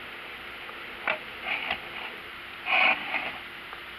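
Hard plastic parts of a 3D-printed engine model being handled: one sharp click about a second in, a few lighter clicks after it, then a short rustling scrape near three seconds.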